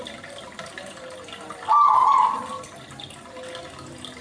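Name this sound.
aquarium water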